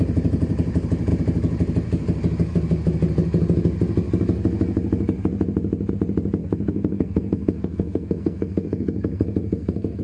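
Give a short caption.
Suzuki Raider 150 Fi single-cylinder four-stroke engine, just started, idling loudly through an HGM aftermarket pipe with its silencer removed, with rapid, even exhaust pulses.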